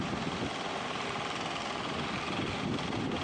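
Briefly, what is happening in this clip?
Steady rushing noise of breaking surf.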